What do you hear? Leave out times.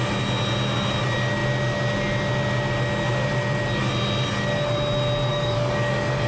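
Helicopter in flight heard from inside the cabin: a steady rotor whine with several high held tones over a low drone, unchanging in level.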